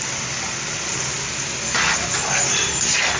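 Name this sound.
spatula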